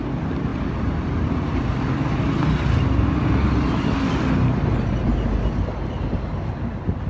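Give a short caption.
Road traffic on a dirt road: motorcycle and truck engines running past.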